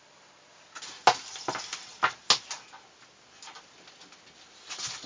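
Sharp clicks and knocks with short rattles as a steel tape measure is handled against a wooden frame on a hard floor, in two bursts: one cluster about half a second in and another near the end.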